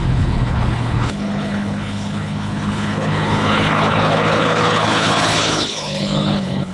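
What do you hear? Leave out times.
Suzuki V-Strom 650 XT's 90-degree V-twin engine, loud, as the motorcycle rides past several times: its pitch climbs under acceleration, breaks briefly at gear changes, and falls away as the bike passes and backs off.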